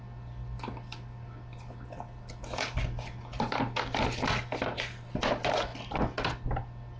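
Paper poster being unfolded and handled close to the microphone, giving a quick run of sharp crinkles and crackles from about three seconds in to near the end.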